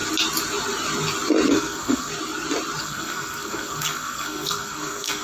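Chewing crispy fried chicken: scattered crunchy clicks and crackles, with a louder pair of thuds about one and a half seconds in.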